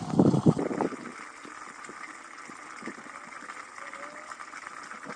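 A man lifting a heavy car wheel overhead lets out a short, loud, effortful breath or grunt in the first second. A steady hiss continues underneath.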